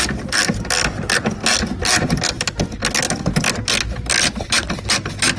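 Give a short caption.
Hand socket ratchet clicking as it is swung back and forth, undoing a bolt that holds a Mercedes S124's front bumper.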